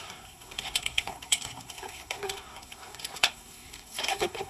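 Light metal clicks and knocks as the quill handle and fine-feed assembly of a Warco GH 40 bench-top milling machine is worked loose and slid out of the head by hand. The clicks come one at a time at uneven intervals, a few of them sharper.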